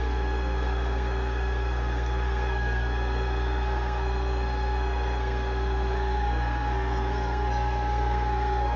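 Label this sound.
tractor engine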